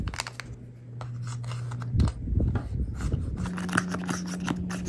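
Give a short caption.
A small plastic spoon scrapes and clicks against a plastic Popin Cookin candy-kit tray as powder is stirred into water, with crinkly rustling as a powder packet is torn open. The clicks and scrapes are short and irregular.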